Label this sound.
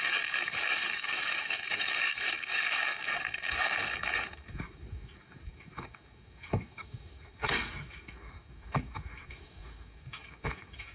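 aluminium foil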